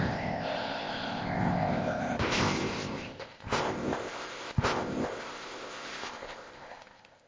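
A vehicle engine running steadily, then cut off about two seconds in by a loud rush of splashing water. Two sharp crashing splashes come about a second apart as toy trucks plunge into water, and the splashing dies away near the end.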